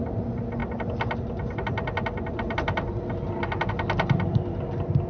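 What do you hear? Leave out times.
Vehicle on the move heard from inside the cabin.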